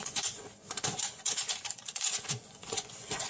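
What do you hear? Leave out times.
Irregular metallic clicks and rattles of BX armoured cable and its connector knocking against the sheet-metal fixture housing as the wires are fed through.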